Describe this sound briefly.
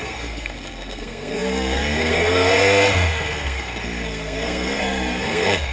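KTM dirt bike engine under way on a trail ride, revving up and easing off several times, its pitch climbing and dropping as the throttle is worked.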